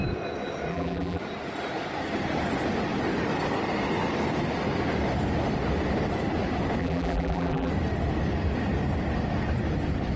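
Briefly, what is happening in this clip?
A long rake of BOXN open steel freight wagons rolls past at speed: a steady rumble and rattle of wheels on rail.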